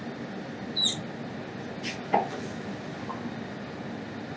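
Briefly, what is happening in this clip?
Marker squeaking on a whiteboard as a diagram is drawn.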